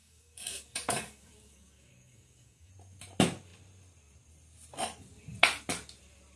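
About six short, sharp clunks and clicks from an old McCulloch Pro Mac 700 chainsaw being handled and readied on a concrete floor, the loudest a little past the middle and near the end; the engine is not running.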